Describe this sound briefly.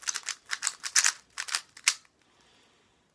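GuoGuan Yuexiao Pro 3x3 speedcube being turned very fast by hand: bursts of quick plastic clicking and clacking from the layers, broken by short pauses.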